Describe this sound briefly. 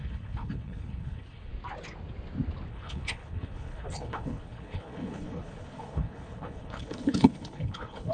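Steady low rumble of wind and water around a small aluminium fishing boat, with scattered sharp clicks and knocks.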